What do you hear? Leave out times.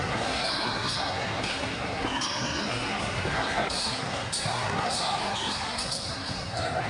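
Basketball game sounds on a hardwood gym floor.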